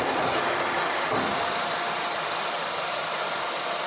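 30-ton CNC busbar machine shearing copper busbar: its hydraulic unit runs steadily, with a sharp clack right at the start and another about a second in as the die comes down.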